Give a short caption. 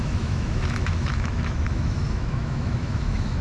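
A cat crunching dry kibble from a plastic tub.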